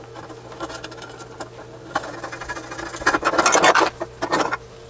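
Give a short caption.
Hands assembling a soldering station's stand and metal base plate: scattered clicks, rubs and scrapes of metal and plastic parts.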